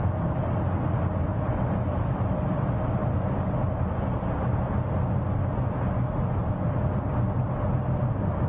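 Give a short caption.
Steady road and engine noise heard inside a moving car's cabin while driving through a road tunnel, with a faint whine that rises slowly in pitch.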